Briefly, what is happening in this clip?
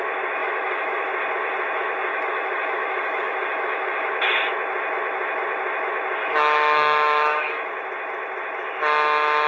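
QSI Quantum sound decoder in an HO scale Atlas Fairbanks-Morse Trainmaster locomotive, playing a diesel engine idling through the model's small onboard speaker.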